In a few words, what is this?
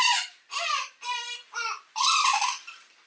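laughter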